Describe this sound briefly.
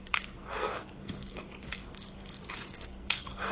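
Close-up chewing of nasi kandar rice and fried chicken eaten by hand: irregular crunchy, wet mouth clicks and smacks, with a faint steady hum underneath.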